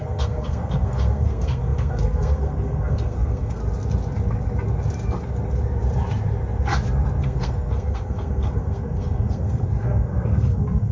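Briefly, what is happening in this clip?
Two dogs playing and scrambling over a person, with dog sounds, scuffling and many small clicks.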